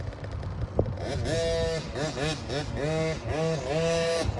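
KTM 50 single-cylinder two-stroke dirt bike engine revving up and falling back again and again as it is ridden, starting about one and a half seconds in. A single sharp knock comes just before it.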